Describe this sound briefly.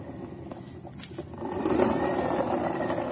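Plastic toy Tayo bus whirring as it rolls across a concrete floor.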